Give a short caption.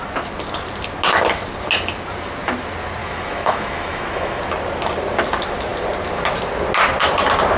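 Empty plastic container clattering and rolling on asphalt as a cat bats and pushes it.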